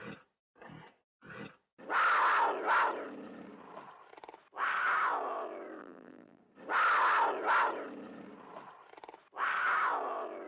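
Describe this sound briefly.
An animal calling.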